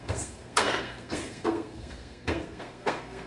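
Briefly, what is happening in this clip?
Laundromat washing machine lids and doors being opened and shut, with laundry handling.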